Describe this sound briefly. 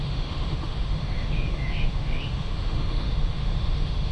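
Small songbirds chirping: scattered short calls.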